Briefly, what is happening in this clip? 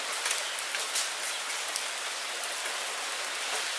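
Steady rain on a glass window: an even hiss of falling rain with many small, sharp drop ticks scattered throughout.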